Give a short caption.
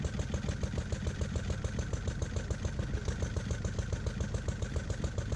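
Lister D single-cylinder petrol stationary engine running on its first start after more than twenty years, a steady rapid train of firing beats. The owner finds it quite jumpy and puts that down to ignition timing and carburettor settings that still need adjusting.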